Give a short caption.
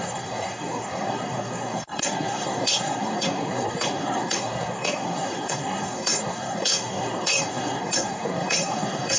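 Hand hammer striking steel on an anvil.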